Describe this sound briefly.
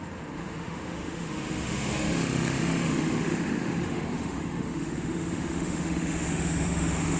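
Suzuki GSX 150's single-cylinder engine running steadily.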